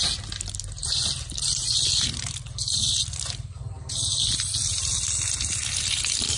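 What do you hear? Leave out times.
Water spraying from a pig's nipple drinker valve held open by hand.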